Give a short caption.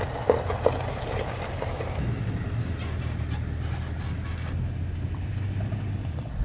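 Toyota off-road trucks' engines running low and steady as they crawl along a rocky dirt trail, with light crunching from the tyres on the stones.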